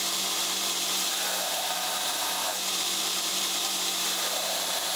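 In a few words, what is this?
belt grinder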